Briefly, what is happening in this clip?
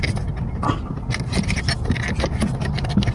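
Wiring harness cables and plastic connectors rustling, clicking and scraping against the dash trim as they are handled and plugged into a car radio. Scattered small clicks throughout.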